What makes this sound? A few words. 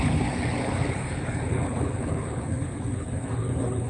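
car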